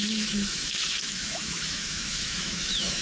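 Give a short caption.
Water trickling and splashing in a water-filled inflatable boat.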